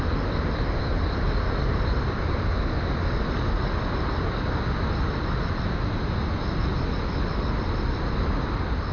Shilin District, Taipei - The sound of water
in the Park, The sound of water, Sony PCM D50+ Soundman OKM II
台北市 (Taipei City), 中華民國, 23 June, ~07:00